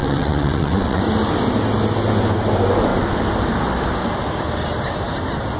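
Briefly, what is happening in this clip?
City street traffic on wet pavement: a steady wash of tyre hiss and engine hum.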